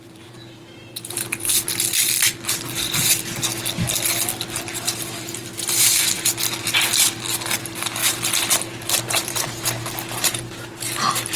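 Crinkling and crackling of a small plastic blind bag being torn and picked open by hand: a dense run of small crackles that starts about a second in.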